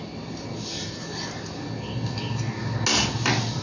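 A utensil knocks once sharply against a mixing bowl about two and a half seconds in, with a smaller tap just after, as curd is added to the mutton marinade.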